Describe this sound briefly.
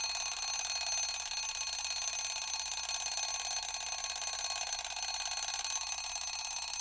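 A mechanical clock's alarm bell ringing without a break, a bright metallic ring with many high overtones.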